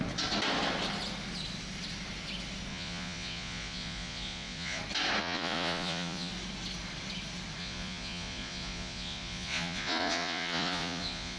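Fiber laser cutting machine working sheet metal. A steady machine hum runs underneath, with three hissing bursts about a second long: near the start, about four and a half seconds in, and about nine and a half seconds in, as the head cuts in a shower of sparks.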